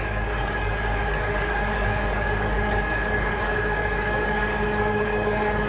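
M62K diesel locomotive running hard as it pulls a freight train toward the listener: a steady engine drone with a held high tone, slowly growing louder as it draws near.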